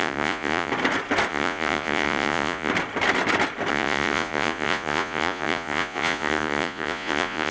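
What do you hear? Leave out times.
Summer toboggan sled running fast down a stainless steel trough track: a continuous clattering rumble of the sled on the metal, full of fine rattles.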